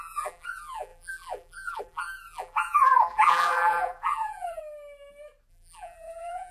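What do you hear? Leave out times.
A puppy crying.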